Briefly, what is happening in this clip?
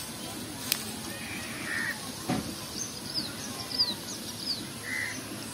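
Songbirds chirping steadily with short falling notes.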